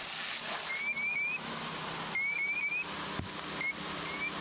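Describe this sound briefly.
Steady rushing hiss of a fire hose hand line flowing a water stream, with short rising high chirps repeating in quick runs of two or three throughout.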